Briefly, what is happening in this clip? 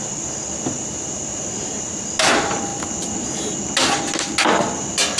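Katana blade chopping a thick PVC pipe.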